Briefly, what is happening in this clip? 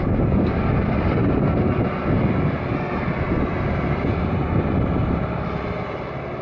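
Sonalika 750 tractor engine working hard under heavy load, pulling a loaded sand trailer up a slope, with wind buffeting the microphone.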